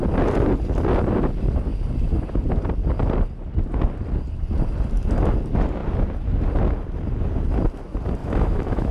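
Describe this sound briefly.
Loud, constant wind rush on a helmet-mounted GoPro's microphone while mountain biking at speed down a dirt trail. It is mixed with tyre noise and frequent brief knocks and rattles from bumps in the trail.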